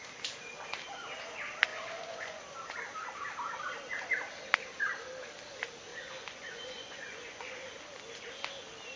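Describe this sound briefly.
Tongan birds calling.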